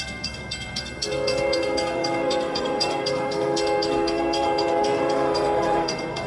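Air horn of an approaching CSX freight train's lead locomotive, a GE ES40DC, sounding one long chord blast from about a second in until near the end. Under it runs a fast, even ringing of about five strokes a second that stops with the horn.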